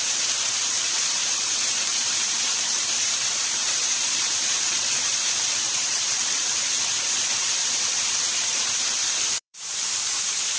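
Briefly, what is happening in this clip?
Waterfall: a steady rush of falling water splashing onto rock.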